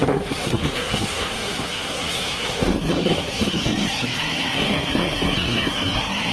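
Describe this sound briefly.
Hyundai HX360L crawler excavator's diesel engine running as the machine digs and swings loads of soil.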